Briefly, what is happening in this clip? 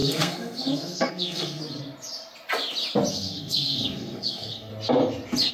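Small birds chirping over and over in quick short notes, above a low steady hum.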